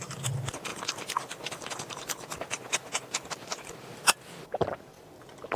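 Close-up eating sounds of a grilled sausage: a dense run of small crisp clicks and crackles from tearing and chewing, with a few sharper, louder clicks in the second half.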